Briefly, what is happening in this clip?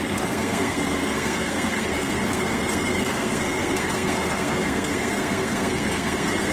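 Metal lathe running with a large metal disc spinning in the chuck while a single-point tool cuts its bore and face: a loud, steady machine noise with a thin, steady high-pitched tone from the cut.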